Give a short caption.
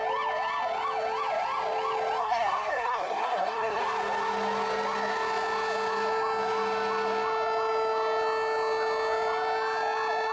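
Several fire engine sirens sounding at once and overlapping, some in a fast yelp and others in a slow rising-and-falling wail.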